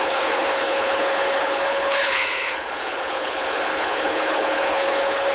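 Timberjack 618 forestry machine running steadily under load, with a constant high whine over the engine noise. About two seconds in, a brief, sharper whine with several tones comes in for about half a second, then the level dips slightly.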